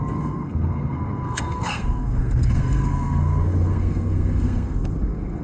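Low steady motor rumble with a thin whine that comes and goes, and a couple of sharp clicks about one and a half seconds in.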